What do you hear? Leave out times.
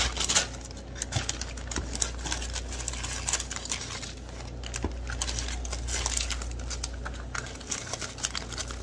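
Plastic zip-top freezer bag crinkling and rustling as it is handled and filled with shaved ice, with irregular small clicks and scrapes.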